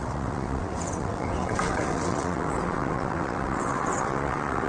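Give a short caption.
Streetcar running along its track, heard from inside the car: a faint steady low hum under a rushing rumble of wheels on rail that grows a little louder.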